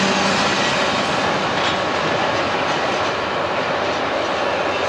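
Rolling noise of a freight train of empty intermodal well cars as its last cars pass and move off. The noise eases slightly about half a second in, then holds steady.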